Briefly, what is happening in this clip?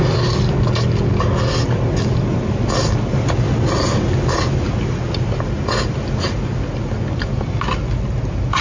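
Close-miked eating sounds of spaghetti being slurped and chewed.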